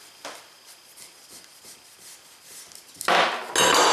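A chef's knife working slowly through the hard skin of an acorn squash, almost silent but for a faint click, then near the end the blade comes through and knocks against the wooden cutting board, followed a moment later by a second sharp knock as the knife is set down on the board.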